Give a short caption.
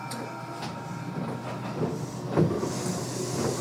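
Kintetsu 9200 series electric train, heard from inside.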